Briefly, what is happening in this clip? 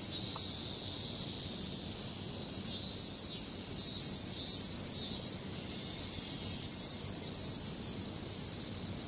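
Chorus of summer cicadas: a steady high-pitched hissing drone.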